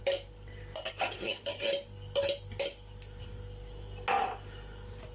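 Light, irregular clinks and taps of a metal tin can and cutlery against a bowl as canned stewed pork is emptied out, with one louder, longer clatter about four seconds in.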